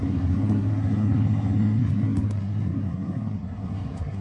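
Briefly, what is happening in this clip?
Caterpillar C13 ACERT diesel of a 2006 MCI D4500CL coach bus under way, heard from inside the passenger cabin, with scattered light rattles.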